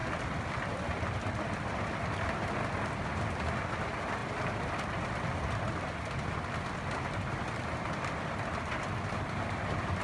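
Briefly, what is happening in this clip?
Heavy rain falling in a steady downpour, an even hiss with no letup.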